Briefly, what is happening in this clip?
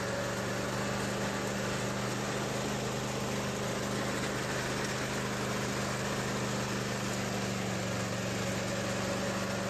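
Cub Cadet RZT zero-turn riding mower's engine running steadily while it drives across a lawn towing a sprayer cart.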